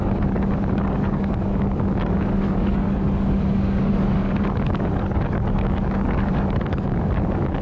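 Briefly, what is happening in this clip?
Rigid inflatable speedboat running at speed: a steady engine drone holding one constant tone, under wind buffeting the microphone and rushing water from the hull and wake.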